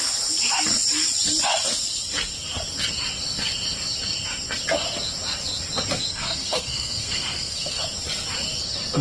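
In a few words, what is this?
insects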